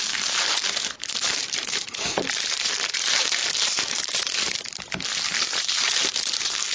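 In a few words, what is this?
foil wrapper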